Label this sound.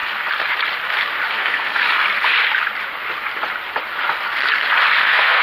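bicycle tyres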